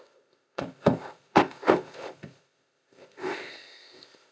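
Homemade wooden boat steering being turned, its shaft and cable hub making a little noise: several sharp knocks and clicks in the first couple of seconds, then a longer scraping rub about three seconds in. The steering shaft is still dry, not yet oiled.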